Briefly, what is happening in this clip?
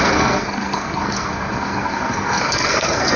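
Street traffic noise with a motor vehicle engine idling nearby, a steady low hum.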